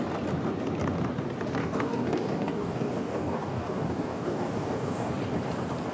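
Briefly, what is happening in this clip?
Ride-on miniature railway train running along its track, heard from aboard among the passengers: a steady rumble and clatter of the wheels and carriages.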